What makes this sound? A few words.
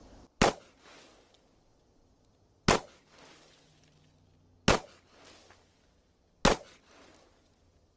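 handgun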